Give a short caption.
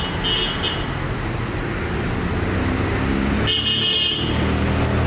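ALCo diesel locomotive approaching.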